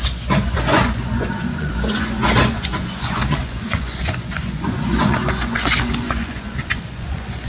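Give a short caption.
Paper envelopes and photocards handled by hand.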